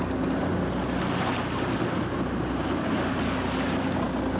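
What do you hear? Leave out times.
Boat engine running with a steady low hum, under wind buffeting the microphone and the wash of choppy sea water.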